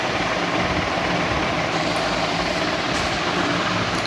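Steady background noise: an even hiss with a faint low hum, unchanging, with no distinct events.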